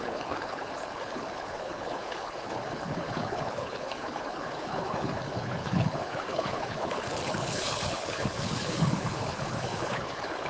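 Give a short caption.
Shallow river rushing steadily over stones.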